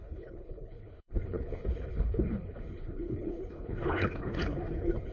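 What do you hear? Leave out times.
Muffled underwater sound picked up by a submerged camera: a steady low rumble and wash of moving water, with scattered clicks and knocks.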